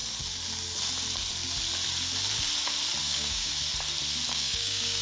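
Raw minced chicken hitting piping-hot ghee in a pan: a loud sizzle starts suddenly as the mince goes in, then carries on steadily as it begins to fry. A wooden spatula clicks lightly against the bowl and pan a few times.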